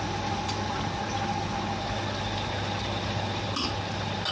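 Chicken sizzling and bubbling in the juices it has released in a large iron kadhai, with a steady hum underneath. A metal spatula knocks sharply against the pan twice about three and a half seconds in.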